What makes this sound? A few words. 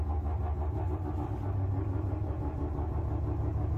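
truck engine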